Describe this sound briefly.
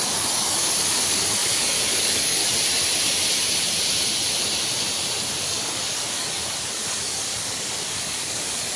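Waterfall.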